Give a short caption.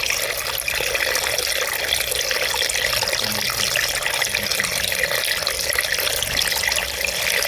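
Small mountain stream running over rocks, water splashing in a shallow cascade with a steady, even rush.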